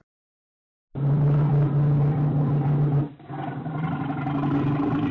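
Brown bear cubs humming while they nurse: a steady, motor-like low drone that starts about a second in, breaks off briefly past the middle, and resumes.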